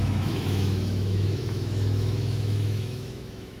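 A deep, steady low rumble from a passing car, fading away about three and a half seconds in.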